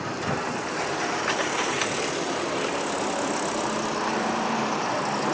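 Steady rush of shallow river water flowing over stones, with a low steady hum coming in near the end.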